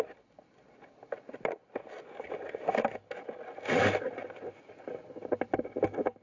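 Irregular scraping, rustling and clicking of a climbing rope and gear as a tree climber ascends the rope. The handling noise comes in uneven bursts, loudest at the start and about halfway through.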